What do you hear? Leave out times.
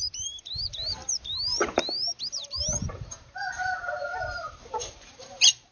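Songbirds at a fruit feeder.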